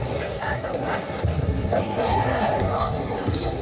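Basketball game on a gym's hardwood court: a ball bouncing, with a dull thump about one and a half seconds in, short high sneaker squeaks, and voices of people courtside.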